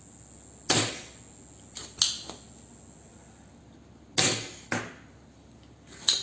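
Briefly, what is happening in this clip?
Spring-loaded desoldering pump firing at a solder joint on a small circuit board: five or six sharp snaps at uneven intervals, some in quick pairs, each ending in a short ringing tail.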